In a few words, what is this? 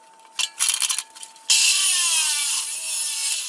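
chop saw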